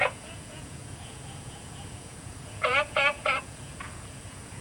青蛙ㄚ 婆的家, 埔里鎮桃米里 - Small ecological pool
Frogs chirping, Insects sounds, Small ecological pool
Zoom H2n MS+ XY